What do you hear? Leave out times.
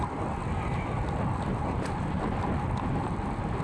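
City bike riding along a paved cycle path, heard from a camera on its handlebar: a steady rumble and rattle of the tyres and frame over the surface.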